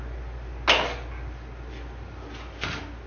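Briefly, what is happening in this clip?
Hands working a silk-flower arrangement.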